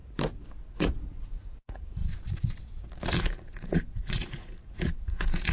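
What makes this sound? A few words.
slime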